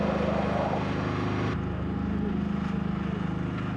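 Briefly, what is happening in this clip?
Steady machine drone with a low hum, like a running engine.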